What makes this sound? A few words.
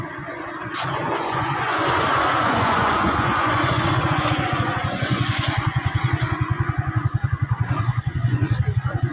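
engine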